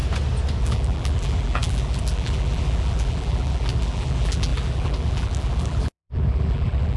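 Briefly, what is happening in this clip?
Steady low drone of a sportfishing boat's diesel engines under way, with the rush of water and wind over it and a few faint knocks.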